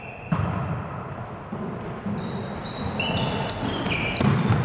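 Volleyball serve and rally: a sharp slap of the ball being struck about half a second in, then several more hits, with sports shoes squeaking on the hall floor.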